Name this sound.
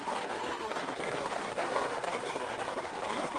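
wind noise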